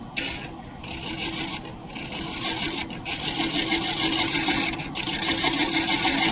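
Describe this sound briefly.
Large scraper cutting the face of a spinning maple disc on a wood lathe: a loud rasping scrape, broken off briefly several times as the tool is eased away.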